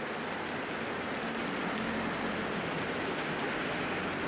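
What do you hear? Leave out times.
Heavy rain falling, a dense, even hiss.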